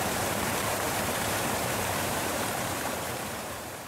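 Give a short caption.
Waterfall.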